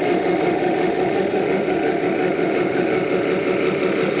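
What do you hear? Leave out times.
Simulated diesel engine sound from the sound unit of a scale RC Scania 8x8 dump truck, idling and revving while the tipper dumps its load.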